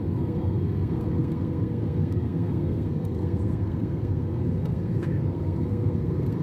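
Steady cabin noise of an Airbus A321-200 in flight: a deep rumble of engines and airflow over the fuselage, with a steady hum running through it.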